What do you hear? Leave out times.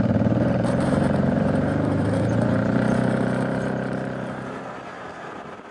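Off-road side-by-side vehicle engine running on a dirt trail.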